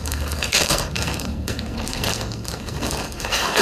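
Paper and plastic packaging being handled and opened by hand: rustling and crinkling in several short bursts, the loudest about a second in and another sharp one near the end.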